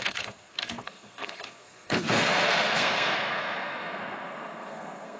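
A few quick clicks, then a single shot from a Mossberg Patriot bolt-action rifle in 6.5 Creedmoor, about one and a half seconds in. The crack is followed by a long rolling echo that dies away over about three seconds.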